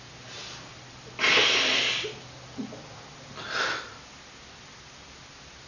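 A man weeping, breathing in sobs: a faint breath about half a second in, a loud sobbing breath about one and a half seconds in, a brief catch of the voice, then another sobbing breath about three and a half seconds in.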